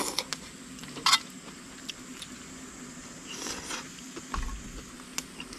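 A person eating hot kimchi sujebi (hand-torn dough soup) from a bowl with chopsticks: a short slurp a little over a second in, among scattered light clicks of chopsticks on the dish, and a low thump near the end.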